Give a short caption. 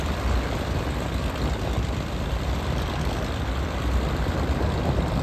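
Twin-engine Beechcraft Baron's piston engines idling steadily with the propellers turning.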